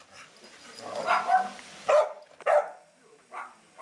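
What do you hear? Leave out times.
Young pit bull barking up at a pine branch in play, about nine sharp barks, some in quick runs of two or three.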